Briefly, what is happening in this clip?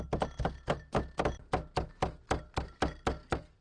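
Steel cleaver chopping rapidly on a thick round wooden chopping block, mincing garlic and roasted red chilies.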